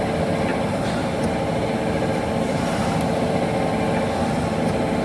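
CC universal cylindrical grinder running with its hydraulics and wheel head under power: a steady mechanical hum made of several steady tones, with a few faint light ticks.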